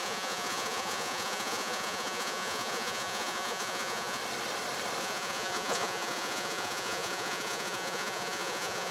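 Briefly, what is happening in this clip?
Tractor engine running steadily under load while pulling a 3 m Kobashi puddling harrow through a flooded rice paddy, over a steady hiss.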